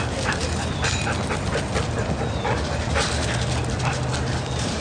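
A dog panting, with short crunches of paws and shoes on wood-chip mulch.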